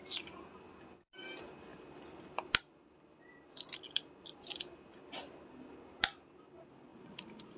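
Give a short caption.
Three hen's eggs cracked one after another with a knife blade: a series of sharp taps and cracks as the blade strikes and splits the shells.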